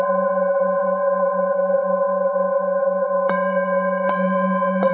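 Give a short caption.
Several brass singing bowls ringing together in long overlapping tones, the lowest tone pulsing with a slow wavering beat.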